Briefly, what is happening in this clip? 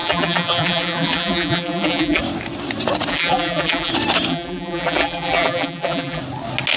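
A brush scrubbing rusty steel lasting pincers in a wet powder paste in a plastic tray, scouring off the rust.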